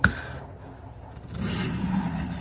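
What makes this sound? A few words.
knife sharpening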